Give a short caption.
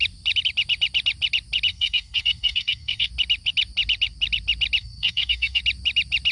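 Kingfisher nestlings in their earth burrow giving begging calls.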